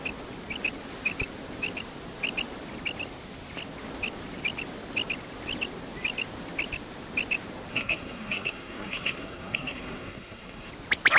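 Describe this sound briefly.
Quail calling.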